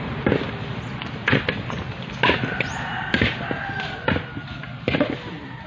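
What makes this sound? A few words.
coconut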